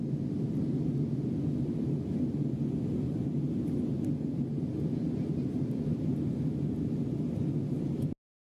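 Steady low roar of an airliner's jet engines and rushing air, heard from inside the passenger cabin on the approach to landing. It cuts out abruptly about eight seconds in and comes back a second later.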